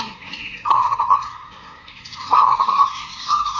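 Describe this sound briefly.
Zebra dove cooing.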